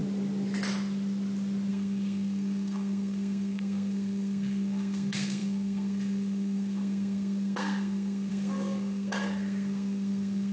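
A steady low hum, with four short sharp clinks of a cat's head against a stainless steel food bowl as it eats.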